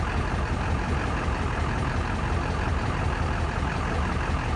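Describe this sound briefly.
2001 GMC Sierra's 6.6-litre Duramax V8 turbo-diesel idling steadily, running on its newly replaced injectors.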